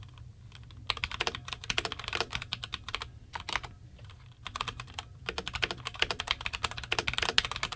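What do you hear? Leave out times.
Typing on a Razer Pro Type mechanical keyboard with Razer orange switches.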